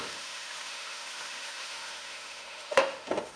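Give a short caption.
Pork sausages and sliced onions sizzling steadily in hot oil in a frying pan.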